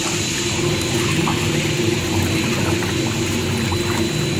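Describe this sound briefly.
Stainless-steel paddle mixer running, its paddles churning minced meat in the trough: a steady machine drone.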